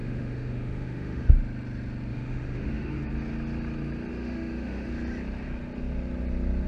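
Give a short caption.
Can-Am Outlander ATV engine running under way, its pitch rising and falling as the throttle is opened and eased, heard from the rider's seat.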